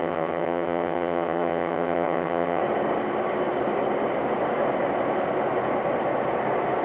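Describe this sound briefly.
Queensland Railways narrow-gauge diesel locomotives idling: a steady, even engine hum that does not rise or fall.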